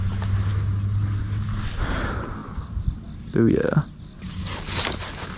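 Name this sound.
insects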